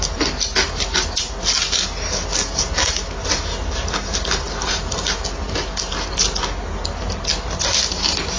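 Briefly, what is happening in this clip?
Close-miked eating: crunching bites into battered fried chicken and chewing, with a dense run of sharp crackling clicks throughout.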